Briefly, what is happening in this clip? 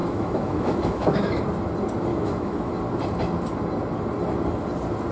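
JR 113-series electric multiple unit running along the line: a steady rumble of wheels and running gear, with irregular clicks as the wheels cross rail joints.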